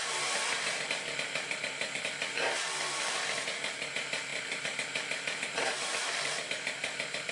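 MBK 51 moped's single-cylinder two-stroke engine, just kick-started, running through an expansion exhaust with a rapid, even firing beat and brief rises in revs about two and a half and five and a half seconds in.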